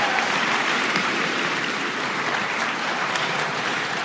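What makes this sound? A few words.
audience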